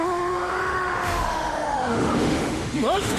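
A long, drawn-out animal-like screeching cry from the anime's soundtrack, held at a steady pitch for about two and a half seconds. Short sliding voice sounds follow near the end.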